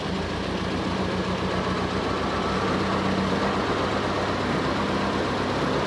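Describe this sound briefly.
Forklift engine running at a steady idle.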